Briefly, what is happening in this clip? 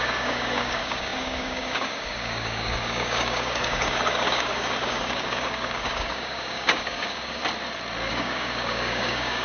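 Bulldozer's diesel engine working.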